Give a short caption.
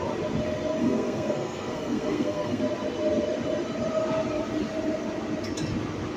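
Interior of an R142A subway car running between stations: a steady rumble of wheels on rail with a thin, steady whine.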